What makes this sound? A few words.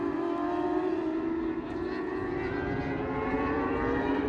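race car engine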